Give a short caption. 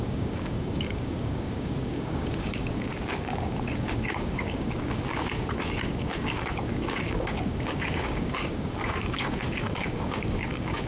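Close-miked chewing and biting of curry rice and kimchi.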